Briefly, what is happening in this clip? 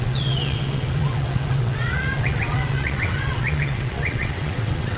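High-pitched chirping calls.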